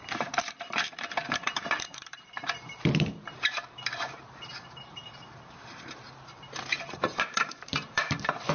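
Metallic clicking and clinking as a 7/16 socket wrench turns out the bolts holding a small engine's sheet-steel muffler. There is a dull thump about three seconds in, then more clinks near the end as the loosened muffler comes off.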